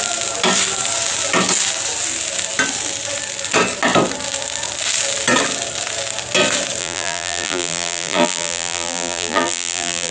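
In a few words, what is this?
spatula stirring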